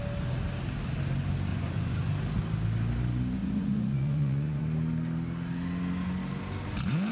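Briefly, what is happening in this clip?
Lamborghini Aventador's V12 engine running.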